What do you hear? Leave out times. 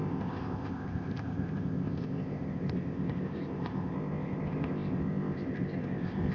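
A Traxxas TRX-4 1/10-scale RC crawler's stock brushed electric motor and gearbox whining steadily as it crawls slowly over debris, over a dense low rumble.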